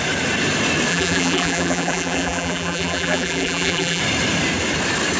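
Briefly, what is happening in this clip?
Freight train of rail tank cars rolling past, its steel wheels running over the rails in a steady, loud clatter with a thin high ring.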